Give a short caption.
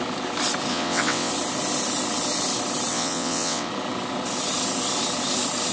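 Clear coat spraying onto a plastic model car body, a steady hiss that stops briefly several times between passes, over a steady machine hum.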